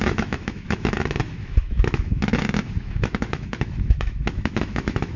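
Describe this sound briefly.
Daytime fireworks.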